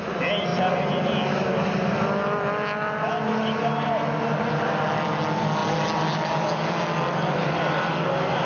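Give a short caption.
A pack of Mazda Roadster race cars racing past together, many four-cylinder engines revving over each other with rising pitch as they pull through the gears.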